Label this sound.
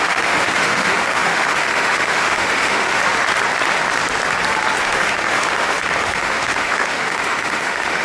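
applause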